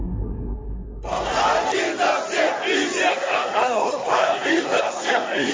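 A large street crowd shouting together, starting abruptly about a second in after a low rumble.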